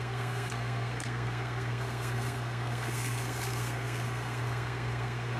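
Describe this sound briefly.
Steady low hum over an even background hiss.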